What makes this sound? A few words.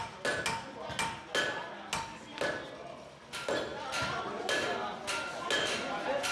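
hammer on anvil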